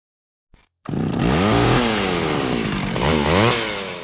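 A small engine, chainsaw-like, revving up and falling back several times. It starts about a second in, just after a short click.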